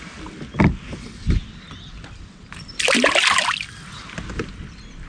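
Two dull knocks on the plastic kayak hull, then a splash lasting under a second as a small hooked tailor is brought to the surface beside the kayak.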